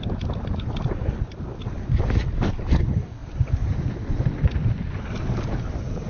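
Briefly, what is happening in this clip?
Mountain bike riding fast down a bumpy grass slope: wind rumbling on the camera's microphone, with the bike's chain and frame rattling and clicking over the bumps throughout.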